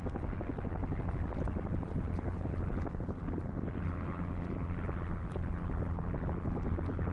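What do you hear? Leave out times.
Wind buffeting the microphone of a camera riding on a moving bicycle: a steady, loud rushing noise.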